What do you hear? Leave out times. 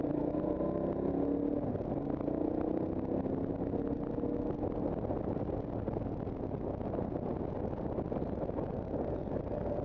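Motorcycle engine under way, its revs climbing and easing off in two waves, over a steady rush of wind.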